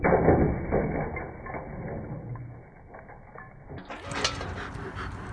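Stainless steel dog bowl clattering and scraping over the ground as a German Shepherd paws and pushes it, loudest in the first second. About four seconds in, the sound cuts to a different recording with a short loud noise.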